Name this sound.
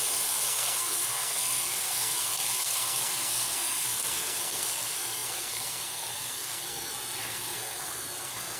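acid fizzing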